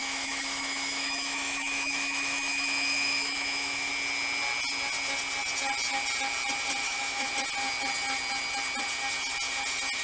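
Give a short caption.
Handheld rotary tool running at a steady high speed, with a constant whine, as its bit grinds down a small plastic model part.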